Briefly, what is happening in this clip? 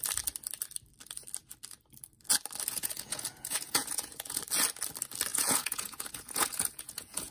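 Foil trading-card pack wrapper crinkling and tearing as it is pulled open, mixed with the flick and rustle of a stack of cards being handled. An irregular crackle with sharp spikes.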